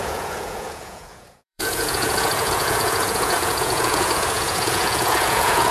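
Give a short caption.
Aster gauge 1 live steam model of a Bavarian S 2/6 running on garden-railway track, its wheels rolling on the rails with the exhaust steam.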